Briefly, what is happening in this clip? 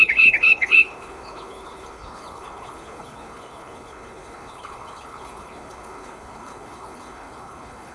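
Frogs croaking in three bouts of rapid, repeated calls.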